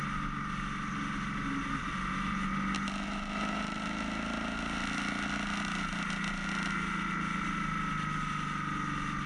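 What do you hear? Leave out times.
Motorcycle engine heard from on board the bike, running at road speed with its pitch rising and falling as the rider opens and closes the throttle, over a steady rush of wind and road noise.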